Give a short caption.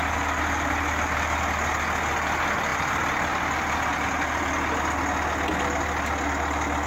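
Cummins ISC 8.3-litre inline-six turbo diesel of a Ford LNT8000 truck idling steadily.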